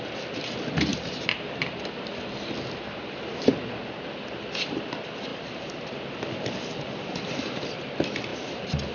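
Scissors cutting and scraping through packing tape along the edges of a cardboard chess-set box, giving irregular snips, scrapes and small knocks over a steady background hiss; the sharpest click comes about three and a half seconds in.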